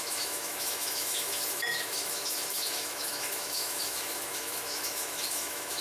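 A wire balloon whisk beating a thin liquid in a ceramic bowl: a steady wet swishing with faint clicks of the wires against the bowl, and one sharper knock about one and a half seconds in.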